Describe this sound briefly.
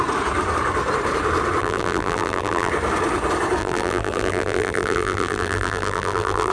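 Garden-scale model trains running on outdoor track: a steady, continuous rolling and motor noise with a low rumble underneath.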